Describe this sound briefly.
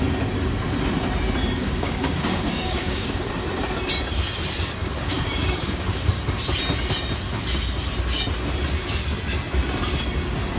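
Freight cars (gondolas and covered hoppers) of a long freight train rolling past close by: a steady rumble of steel wheels on the rails with clickety-clack over the joints.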